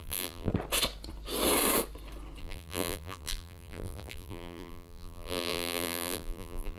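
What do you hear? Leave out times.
Close-miked eating sounds of spicy Buldak fire noodles: several long slurps.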